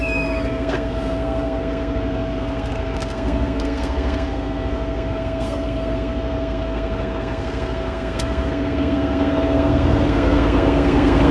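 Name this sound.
truck engine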